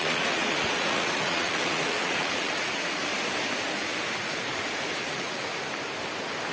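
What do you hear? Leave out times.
Fast, muddy stream rushing over rocks in white-water rapids, a steady dense rush of water.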